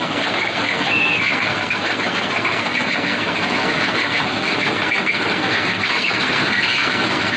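Birds chirping faintly now and then over a steady outdoor background hiss, with a short warbling call about a second in.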